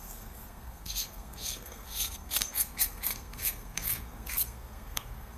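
Tail cap of a Sofirn C8F flashlight being unscrewed: about ten short scraping rasps from the metal threads, then a single sharp click near the end.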